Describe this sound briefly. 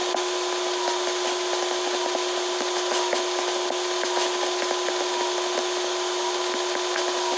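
A few short, sharp clicks from working a computer while ticking options.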